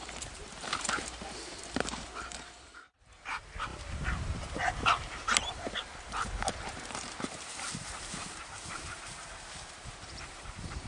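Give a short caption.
German shepherd panting hard as it runs through dry grass during a retrieve, with repeated short rustles and footfalls.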